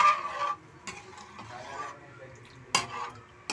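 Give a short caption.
Stirring in a cooking pot of simmering sauce with a utensil, with scraping and a few sharp clinks against the pot.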